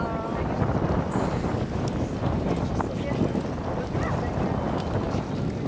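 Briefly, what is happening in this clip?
Wind buffeting the microphone, a steady low rumble.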